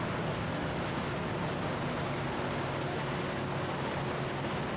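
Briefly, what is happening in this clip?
Sunseeker motor yacht running past and away: a steady low engine hum under the rush of its wake and churned water.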